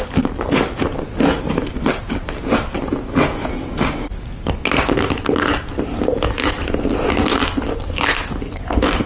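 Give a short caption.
Close-miked eating: bites crunching through chocolate-covered ice cream bars and candy.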